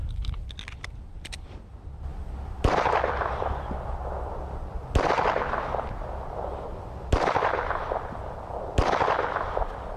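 Phoenix Arms HP25 .25 ACP semi-automatic pistol firing four shots, spaced about two seconds apart, each a sharp crack that trails off over about a second.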